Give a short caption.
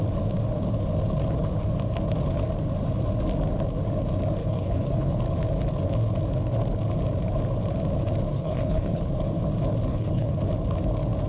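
Steady rushing noise from a bicycle ride: wind on the camera's microphone and the tyres rolling. It runs loud and even.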